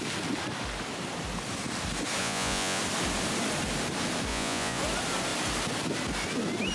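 Ocean surf washing onto a beach, with wind buffeting the microphone in low thumps.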